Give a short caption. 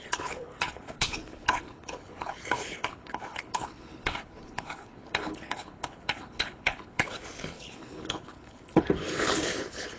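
Close-miked eating of a beef and mushroom hot pot: many quick wet clicks of chewing and slurping, with a metal ladle and chopsticks knocking against the pan.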